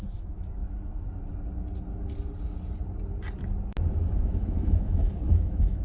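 Road noise inside a moving car: a steady low rumble of tyres and engine, with a faint engine hum that rises a little. After a break about three and a half seconds in, the rumble is louder.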